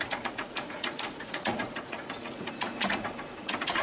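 Hand-cranked lock-gate winch (crab) on the Rideau Canal being turned, its gears and ratchet pawl making a run of sharp metallic clicks, several a second, with louder bursts every second or so.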